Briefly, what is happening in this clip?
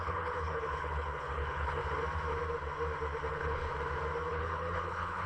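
Blade 350QX quadcopter's electric motors and propellers whining steadily during a descent toward the ground.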